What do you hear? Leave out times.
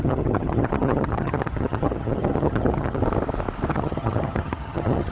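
Onion harvester running along a crop row: its engine running with a dense, continuous clatter from the lifting conveyor and machinery.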